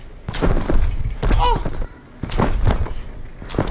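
Backyard trampoline being jumped on: repeated thuds of feet landing on the mat, roughly one every second or so, during flips.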